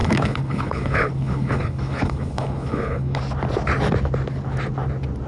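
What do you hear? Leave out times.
Handling noise on a handheld phone's microphone: scattered clicks and short rustles, over a steady low hum.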